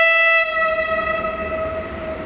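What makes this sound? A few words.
freight train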